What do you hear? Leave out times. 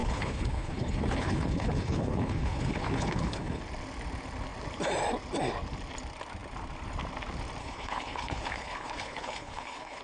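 Mountain bike rolling fast down a dirt singletrack.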